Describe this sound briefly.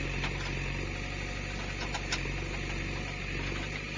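JCB 3DX backhoe loader's diesel engine running steadily under load while digging, with a few short knocks.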